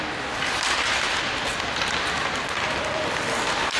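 Ice hockey play over a steady arena hum: sharp knocks of sticks and puck on the ice, one about a second in with a couple of lighter ones after it, and the loudest just before the end.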